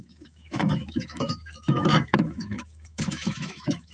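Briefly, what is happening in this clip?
Snakehead fish being taken from a trap and handled in a small boat.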